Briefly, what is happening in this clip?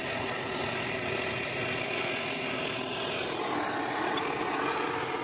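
Hose-fed handheld gas torch burning steadily, its flame playing into a tin-can crucible to melt a small button of silver-gold metal.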